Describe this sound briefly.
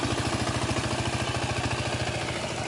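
Single-cylinder diesel engine of a two-wheel walking tractor (power tiller) running steadily under load as it drags its cage wheels and disc plough through wet, weedy mud, a fast even chugging beat.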